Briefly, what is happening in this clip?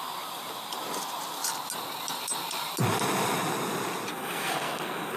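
Small gas canister camping stove being lit: gas hissing from the opened valve, a few sharp clicks.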